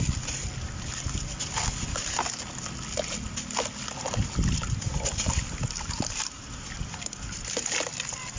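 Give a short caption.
Soft red dirt clumps crumbled by hand into a basin of water: wet crumbling, plops and sloshing of muddy water.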